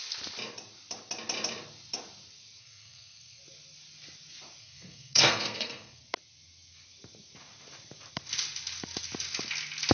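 Malpua sizzling in frying oil in a pan, with a spatula scraping and tapping against the pan. A short loud scrape comes about five seconds in as a malpua is lifted out, and the sizzling and sharp clicks pick up again near the end.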